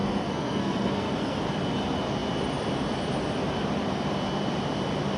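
E7 series Shinkansen standing at the platform with its doors open, its onboard equipment giving a steady whirring hum with a thin high whine over it.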